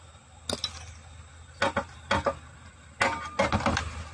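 Sharp knocks and clinks of tools and engine parts being handled under a car's hood, a handful of separate hits with a quick run of them a little past halfway.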